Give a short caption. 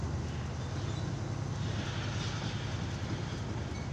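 Truck engine running low and steady with a constant rattle as the truck rolls slowly over a rough gravel road, heard from inside the cab.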